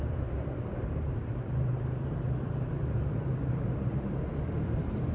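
Steady background noise: a low hum with an even hiss over it, with no clear events.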